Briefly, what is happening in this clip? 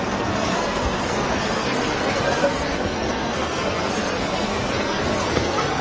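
A steady rush of tsunami floodwater surging through a cove, churning with the wreckage of houses.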